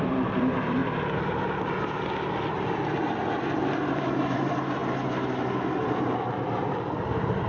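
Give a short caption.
Helicopter flying past low, its rotor and turbine engines making a steady, loud, chopping drone.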